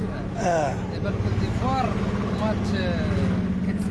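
A vehicle engine running steadily close by, a constant low hum, with a man's voice breaking in with short vocal sounds a few times.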